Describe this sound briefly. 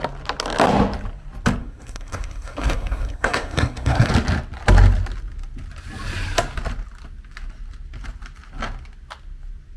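Hard sandwich cookies being handled and set down one at a time on a plate.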